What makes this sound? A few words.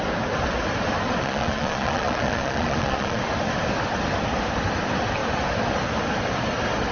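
river rapids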